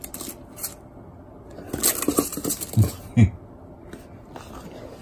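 Light taps and a few soft thumps from a Shiba Inu puppy's paws as it scampers across the floor and play mat, busiest about one and a half to three seconds in.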